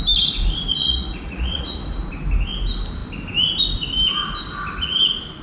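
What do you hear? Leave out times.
Small songbirds singing in woodland: a steady stream of quick high chirps and short descending runs of notes, with a lower-pitched call coming in a few times, over a faint low rumble.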